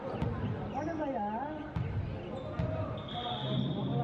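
A volleyball thudding on a wooden sports-hall floor a few times, with players shouting and the sound echoing in the hall. A brief high squeak comes near the end.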